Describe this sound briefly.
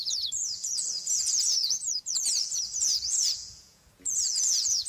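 A flock of white-eyes (pleci) chattering noisily: a dense, unbroken stream of rapid, high, overlapping chirps and twitters from many birds at once.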